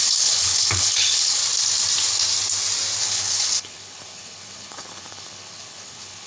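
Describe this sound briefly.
Chopped onions sizzling loudly as they hit hot oil with crushed garlic in a kadai, with a steel spatula clicking and scraping against the pan as they are stirred.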